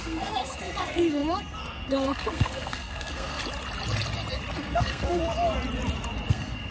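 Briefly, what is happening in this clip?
Pool water sloshing and splashing as children wade and swim, under a child's voice calling "Marco" again and again.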